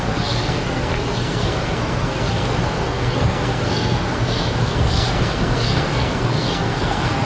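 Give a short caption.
Diesel locomotive idling with a steady low hum, while birds chirp over it again and again.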